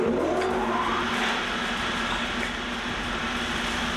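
Large stone-cutting saw with a big circular diamond blade switched on: the motor starts with a hum and a whine rises as the blade spins up over about a second, then it runs steadily at full speed.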